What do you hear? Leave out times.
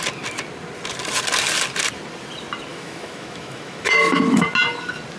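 Baking paper rustling.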